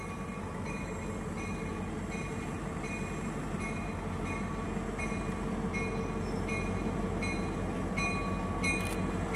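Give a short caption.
Diesel locomotive hauling a passenger train at low speed.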